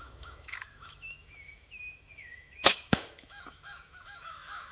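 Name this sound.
air pistol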